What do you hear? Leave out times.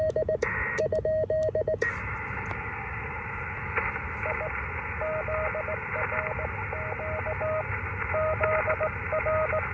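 Morse code from a portable HF transceiver.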